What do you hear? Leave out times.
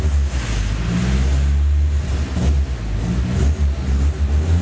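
Turbocharged KA24DET inline-four engine running and being blipped, its pitch rising and falling several times. The running engine still has a little bit of an exhaust leak.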